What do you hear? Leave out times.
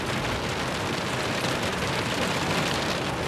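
Steady rain falling, an even hiss.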